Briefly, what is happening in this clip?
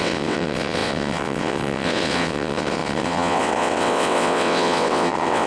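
Loaded freight train of flatcars passing close at speed.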